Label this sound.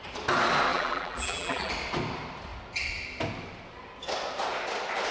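squash ball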